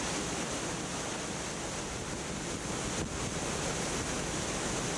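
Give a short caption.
Water gushing steadily from a weir outlet and crashing into the churning river below, a loud, even rush.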